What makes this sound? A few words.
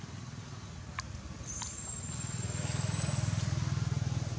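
engine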